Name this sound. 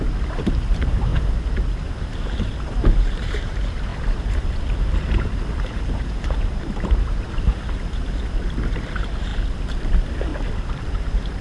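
kayak paddle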